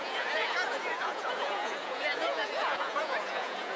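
Dense street crowd talking all around: many overlapping voices chattering at once, steady throughout, with some closer voices standing out.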